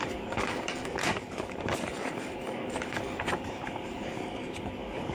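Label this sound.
paper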